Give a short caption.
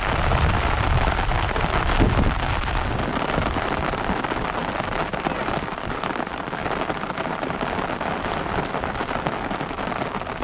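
Steady rain hiss, with wind rumbling on the microphone for the first two thirds.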